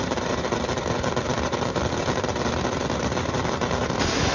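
Nitro-burning Top Fuel drag motorcycle engines running at the starting line with a steady, rough drone. About four seconds in the sound turns suddenly harsher.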